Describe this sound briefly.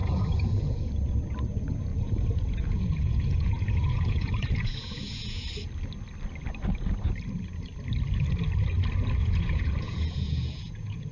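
Scuba diver breathing through a regulator, heard underwater.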